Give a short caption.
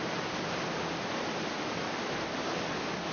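Steady, loud rush of a rocky forest stream cascading over boulders in a small waterfall.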